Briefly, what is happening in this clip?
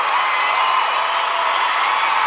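Studio audience applauding and cheering steadily, with whoops and shouts over the clapping.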